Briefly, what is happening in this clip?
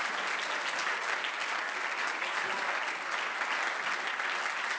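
Large audience applauding: dense, even clapping at a steady level.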